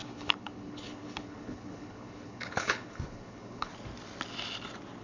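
Scattered small clicks and taps of a handheld camera being handled and moved, with a cluster of louder knocks about two and a half seconds in. A faint steady hum stops about one and a half seconds in.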